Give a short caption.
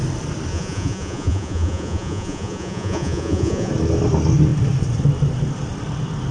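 Road traffic.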